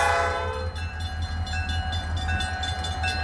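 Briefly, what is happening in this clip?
Diesel freight locomotive sounding its air horn for grade crossings over the steady low rumble of its engine.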